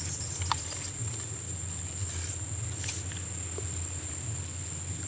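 Insects droning steadily at one high pitch over a low rumble, with a light click about three-quarters of a second in.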